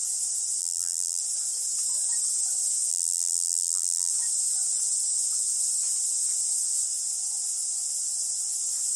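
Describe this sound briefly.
A steady, high-pitched insect chorus, like crickets, that keeps an even level throughout.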